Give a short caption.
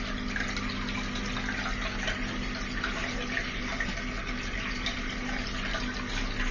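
Water trickling and splashing down the tiers of a small handmade cement tabletop fountain into its basin, a faint steady run of small drips and splashes, with a low steady hum underneath.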